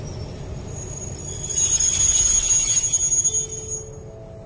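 A passenger train's coach brakes squeal shrilly as the train draws to a stop at the platform. The squeal swells about a second in and cuts off near the end, where a rising three-note chime begins.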